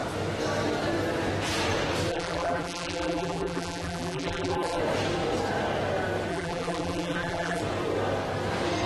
Bezalel Academy of Arts and Design - Cafeteria - Bezalel, noon, Cafeteria
מחוז ירושלים, מדינת ישראל, 21 March 2016